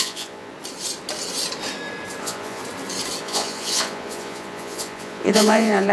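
Perforated metal ladle stirring rice and sweet corn in an aluminium pressure cooker, scraping and clinking against the pot at irregular moments. The rice is being turned in oil so the grains stay separate.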